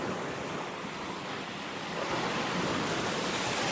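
Water rushing and splashing in the wake of a small sailing dinghy under way, with wind on the microphone. The rush swells louder in the second half.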